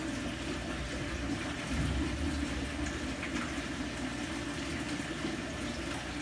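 Water running steadily in a fish aquarium: a continuous, even splashing and trickling from the tank's water circulation, with no breaks.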